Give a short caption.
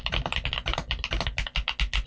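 Mechanical keyboard being typed on, unmodified: a GMK67S with Gateron Glory Ultra Pro Yellow linear switches and Womier double-shot PBT keycaps.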